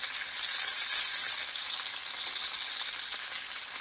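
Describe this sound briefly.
Floured chicken pieces and garlic frying in olive oil in an enamel pan: a steady sizzle as they are turned with tongs.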